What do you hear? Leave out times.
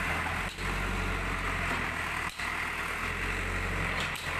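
JCB 3D backhoe loader's diesel engine running steadily while the backhoe arm is worked.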